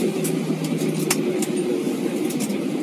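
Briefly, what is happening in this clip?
Airbus A320 cabin noise heard from a passenger seat while the airliner taxis after landing: a steady low drone of engines and rolling, with scattered light clicks and rattles.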